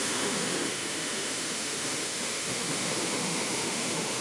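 Electric pressure washer's water jet spraying onto an e-bike's rear fat tire and wheel: a steady, even hiss of water.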